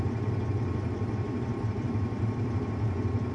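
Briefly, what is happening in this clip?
Caterpillar D8 dozer's diesel engine idling steadily at about 700 rpm, heard from inside the cab as an even low hum.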